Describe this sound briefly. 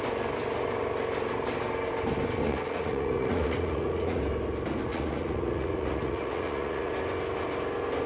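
Wire spot welding machine for wall hangers running: a steady mechanical buzz over a dense rattling din.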